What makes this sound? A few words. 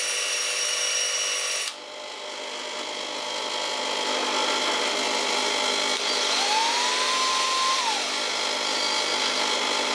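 bench grinder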